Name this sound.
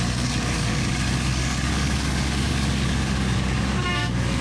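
forage harvester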